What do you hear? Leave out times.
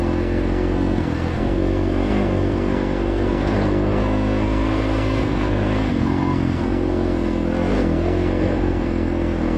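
Yamaha WR450F's single-cylinder four-stroke engine running under way.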